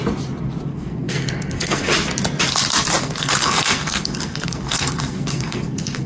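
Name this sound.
pack wrapper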